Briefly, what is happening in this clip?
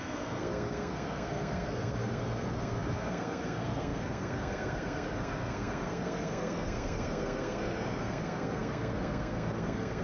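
Ride-on miniature railway train running along its track: a steady rumble of wheels on the rails.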